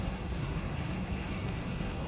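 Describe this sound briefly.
Small birds chirping: short, high chirps in clusters of two or three, over a steady low rumble.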